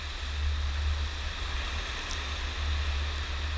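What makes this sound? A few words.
ocean waves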